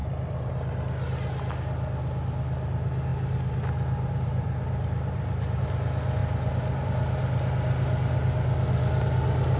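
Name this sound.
freight train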